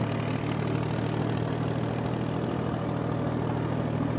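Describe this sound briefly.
Tractor engine running steadily as it pulls a disc plough, which is cutting and turning the soil; an even, unbroken drone.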